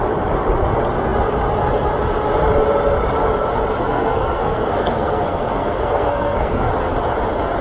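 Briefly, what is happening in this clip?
Steady rush of wind over the microphone of a moving bicycle, with its tyres rolling on an asphalt path and uneven low buffeting throughout.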